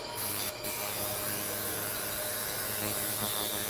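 Electric tattoo machine running with a steady buzz.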